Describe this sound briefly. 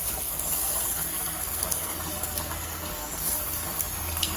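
Banana-flower vadai deep-frying in hot oil in an iron kadai: a steady sizzle and bubbling of the oil, with a low hum underneath.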